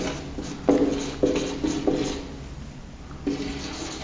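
Marker pen writing on a whiteboard: a few faint, short strokes.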